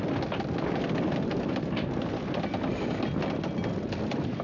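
A sailboat's sheet winch being cranked by hand, its pawls clicking in quick, irregular runs, over a steady rush of wind and water along the hull.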